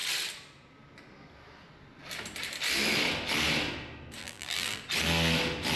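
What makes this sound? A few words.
gate wheel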